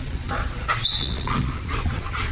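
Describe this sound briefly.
German shepherd panting in quick, even breaths.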